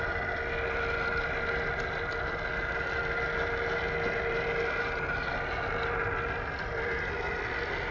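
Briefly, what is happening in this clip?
Electric motor and gearbox of a 1/10 scale Boom Racing BRX02 RC crawler whining steadily as it drives.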